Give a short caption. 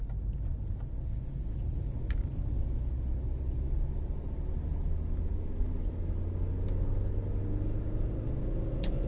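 Car driving, heard from inside the cabin: steady engine and tyre rumble.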